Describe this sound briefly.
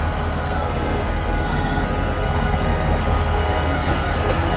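EMD GP38-2 diesel locomotives with non-turbocharged 16-cylinder 645 engines rolling slowly around a curve, the engines rumbling under a steady high-pitched squeal of wheel flanges against the curved rail. The sound grows louder as the units draw near.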